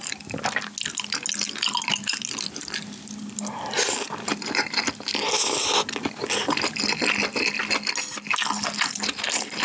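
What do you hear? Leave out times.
Close-miked wet eating sounds: slurping and chewing malatang noodles in broth, with many short irregular wet smacks.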